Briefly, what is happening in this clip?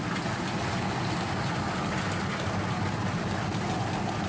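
Brick-built model of the DB V188 locomotive running with its electric motors and gears whirring steadily as it hauls a long train of plastic freight wagons around plastic track.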